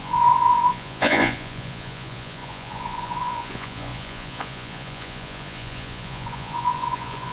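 A person whistling an imitation of an eastern screech owl's trill: three short trills held at one steady pitch, about half a second in, about two and a half seconds in, and near the end, used to call in songbirds that react to an owl. A short, sharp noisy burst comes just after the first trill and is the loudest sound.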